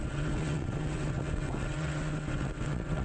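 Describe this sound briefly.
Small boat's 30-horsepower engine running at a steady, unchanging pitch, with wind rushing over the microphone.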